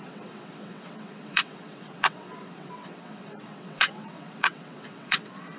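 Five sharp single clicks of a computer mouse, unevenly spaced over about four seconds, over a faint steady hum.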